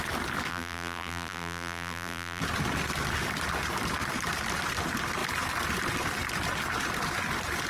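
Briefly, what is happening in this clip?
Fountain water splashing steadily, with faint clicks and scratches of fingers working at a small cardboard box.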